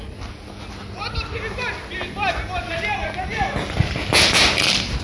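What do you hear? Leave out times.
Paintball players' voices calling across the field.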